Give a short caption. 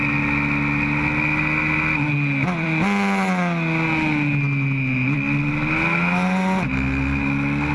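YCF 125cc four-stroke single-cylinder pit bike engine heard from on board at full racing pace, its pitch rising under throttle and falling off into corners.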